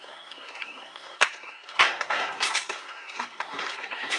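An alarm wailing up and down in pitch, a little more than once a second, over the crunching and clinking of broken glass underfoot, with a sharp crack about one and a half seconds in.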